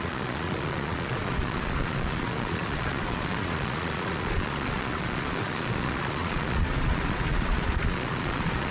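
Small mountain creek rushing steadily over rocks at a little waterfall, with a few low thumps about six and a half to seven and a half seconds in.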